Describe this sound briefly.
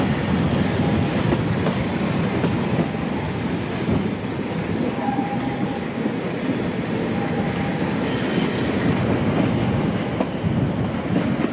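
Freight train of boxcars rolling along the line, heard from on top of a car: a steady rumble and clatter of wheels on the rails, with a few brief faint squeals.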